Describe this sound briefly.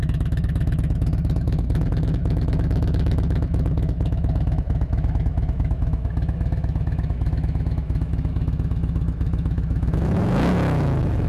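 2006 Harley-Davidson Street Glide's fuel-injected 88-cubic-inch V-twin idling steadily through Vance & Hines slip-on mufflers.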